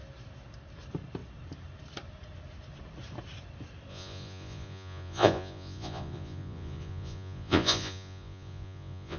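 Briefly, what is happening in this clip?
Hand work in a car's engine bay: light clicks and rubbing.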